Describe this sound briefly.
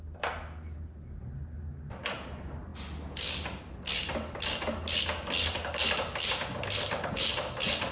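Hand ratchet wrench swung back and forth.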